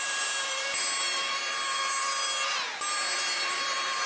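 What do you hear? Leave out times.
Festool HL 850 E electric hand planer cutting a rebate along a wooden beam.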